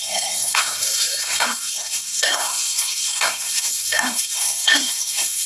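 Steel spoon stirring chopped onion, capsicum and tomato frying in oil and butter in a non-stick pot, scraping the pan about once a second over a sizzle, as ginger-garlic and chili-coriander paste is mixed in.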